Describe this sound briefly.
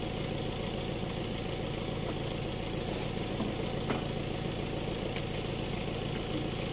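Truck's diesel engine idling steadily, with a couple of faint knocks over it.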